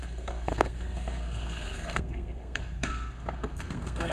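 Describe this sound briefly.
Skateboards clacking and knocking on concrete.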